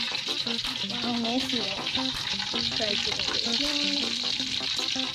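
Breaded chicken pieces deep-frying in hot oil in a wok, a steady sizzle with no breaks.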